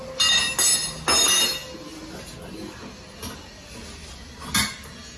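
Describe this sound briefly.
Stainless steel bowl and wire bowl guard of a 20 L planetary mixer clanking and rattling as they are handled and fitted.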